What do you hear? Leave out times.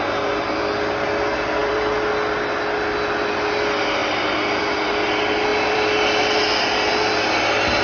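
Hoover PowerDash Pet (FH50700) compact carpet cleaner running steadily as it is pushed over a rug: a continuous rush of suction under a steady motor whine.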